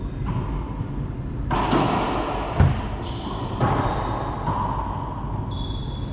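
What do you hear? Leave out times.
Racquetball rally in an enclosed court: sharp cracks of the rubber ball off racquets and walls, about a dozen at irregular intervals, each ringing out in the hard-walled room.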